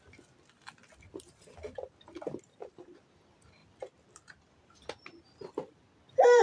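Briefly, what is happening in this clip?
Close mouth sounds of a man eating samosas: wet chewing and lip smacking with scattered small clicks at irregular intervals.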